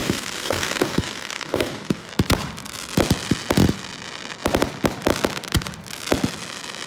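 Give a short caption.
Fireworks display with aerial shells going off in quick succession, sharp bangs and crackling.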